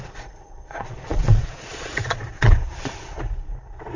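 Volkswagen Golf 8 dashboard glovebox being opened by hand: a few soft knocks, a sharp click about two and a half seconds in, and a louder thump at the very end.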